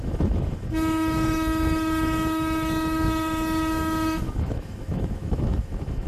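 Horn of a Henschel-Thyssen-built SLR Class W3 diesel locomotive sounded in one steady single-tone blast of about three and a half seconds, starting about a second in, as a warning on the approach to a level crossing. Wind on the microphone and the rumble of the moving train run underneath.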